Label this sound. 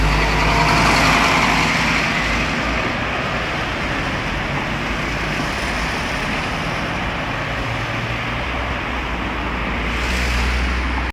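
bus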